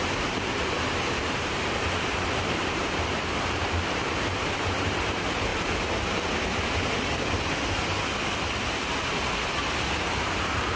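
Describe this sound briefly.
Steady, loud rush of water pouring over a dam and down its falls.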